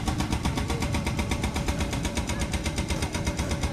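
Construction machinery hammering in a rapid, even rhythm of sharp strikes, roughly nine a second, over a running engine.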